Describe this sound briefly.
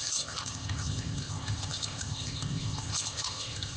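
A puppy chewing a piece of carrot.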